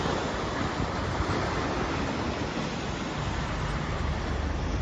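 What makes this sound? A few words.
wind and waves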